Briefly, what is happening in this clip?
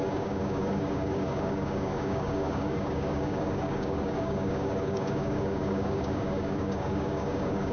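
Twin Pratt & Whitney PT6A turboprop engines of a Beechcraft King Air 90 running while it taxis, heard inside the cockpit as a steady droning hum made of several tones.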